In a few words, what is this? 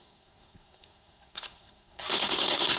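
airsoft gun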